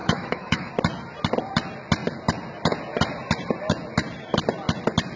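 Aerial fireworks bursting: a rapid, irregular string of sharp bangs and pops, several a second, with no pause.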